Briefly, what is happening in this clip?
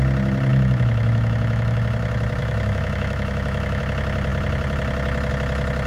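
John Deere 3320 compact tractor's three-cylinder diesel engine idling steadily.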